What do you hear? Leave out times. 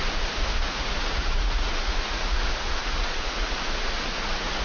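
Waterfall: a steady rushing hiss of water pouring down a rock face, with an uneven low rumble beneath it.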